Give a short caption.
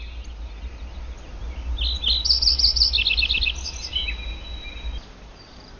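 Songbirds singing.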